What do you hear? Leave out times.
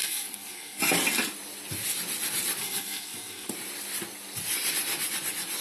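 Pastry dough being handled and rolled out with a wooden rolling pin on a wooden board: scattered sharp knocks and thuds of wood on wood, with soft rubbing and scraping between them.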